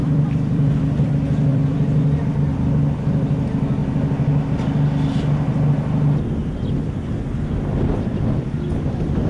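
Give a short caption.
A vehicle engine running at a steady idle.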